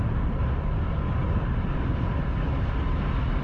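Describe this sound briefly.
Steady rush of wind and road noise on a handlebar-mounted GoPro while riding a road bike at speed, mixed with motor-traffic noise and a thin steady whine.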